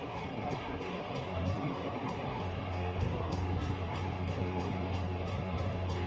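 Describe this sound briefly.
Metra bilevel commuter coaches rolling past close by, with a steady rumble of wheels on rail.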